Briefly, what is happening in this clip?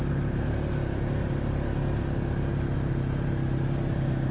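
ATV engine running at a steady pace under way, a continuous low hum with no hard revving, heard from the machine itself.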